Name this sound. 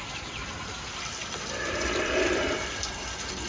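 goat bleat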